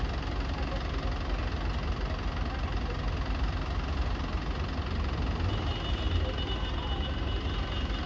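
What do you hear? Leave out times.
A city minibus engine idling at a stop amid street traffic, a steady low rumble.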